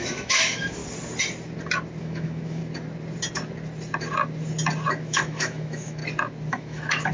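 Irregular small plastic clicks and taps as a green-headed petting stick works against a cat's face and mouth, the loudest about half a second in and near the end. A low steady hum runs underneath.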